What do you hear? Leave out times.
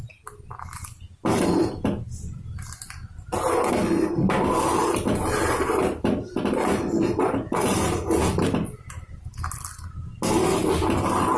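Steel spoon stirring milk custard in an aluminium pan, scraping the pan in a run of uneven strokes with short pauses.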